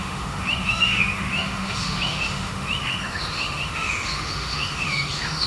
Kastre retirement centre, Estonia, birds in the park
starlings, birds, park, spring